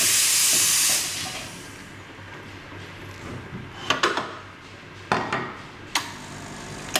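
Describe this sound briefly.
Ferratti Ferro FCM 3012 espresso machine's steam wand purging.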